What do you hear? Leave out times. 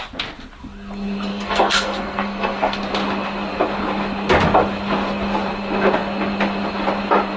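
Kitchen handling sounds.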